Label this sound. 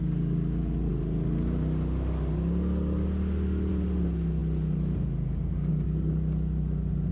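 UTV engine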